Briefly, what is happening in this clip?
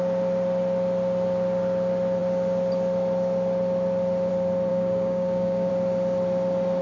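Steady, even drone of approaching Canadian Pacific diesel freight locomotives heard from a distance.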